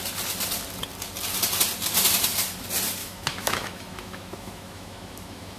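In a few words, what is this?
food wrapping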